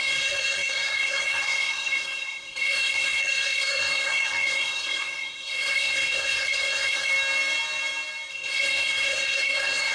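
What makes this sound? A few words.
music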